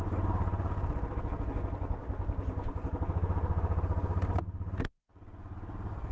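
Royal Enfield Bullet 350 BS6's single-cylinder engine running as the motorcycle is ridden slowly over a dirt track. The sound cuts out for a moment about four and a half seconds in, then carries on.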